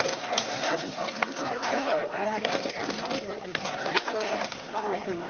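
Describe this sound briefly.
Sharp wooden knocks of rattan swords striking shields and armor during armored sparring, a string of irregularly spaced blows, over background voices.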